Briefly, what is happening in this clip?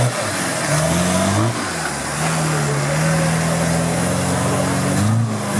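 Suzuki Vitara-based off-road special's engine revving under load.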